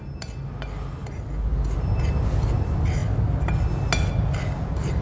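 Metal fork stirring a dry flour and breadcrumb mix in a ceramic plate, giving a scatter of light clicks and scrapes against the plate. A low hum comes in underneath about one and a half seconds in.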